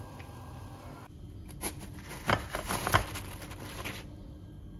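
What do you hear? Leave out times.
Fried shrimp-and-tofu patties handled on a paper towel.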